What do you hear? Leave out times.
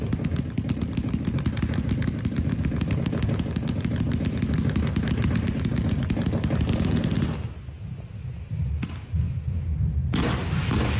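Fireworks going off in a dense volley of bangs and crackling.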